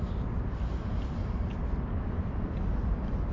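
Wind buffeting an outdoor camera microphone: a steady low rumble with a fainter hiss above it.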